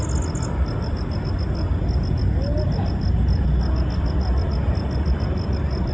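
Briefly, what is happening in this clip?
Crickets chirping at night.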